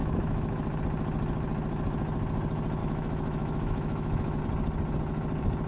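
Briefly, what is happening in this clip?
An engine aboard a bagang lift-net fishing boat running steadily at an even speed, a constant hum with a fast low pulse beneath it.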